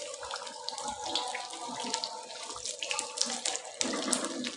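Battered eggplant pakoras sizzling in hot oil in an iron karahi, a steady fizz dotted with small crackling pops.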